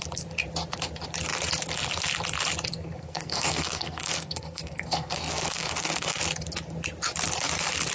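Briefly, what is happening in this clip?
Close-miked eating.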